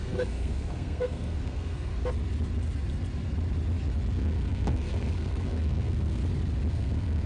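Loud, steady low rumble of a car on the move, heard from inside the cabin.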